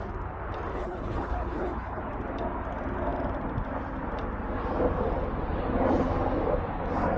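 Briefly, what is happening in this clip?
Sikorsky UH-60 Black Hawk military helicopter flying overhead.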